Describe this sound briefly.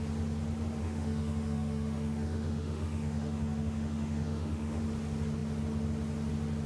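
Motorboat engine running steadily under way, heard from aboard: a constant low drone that holds one pitch throughout, over the rushing wash of the wake behind the boat.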